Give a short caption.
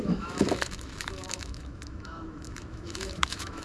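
Scattered small clicks, knocks and rustles of hands working a fitting at a hole in wooden siding.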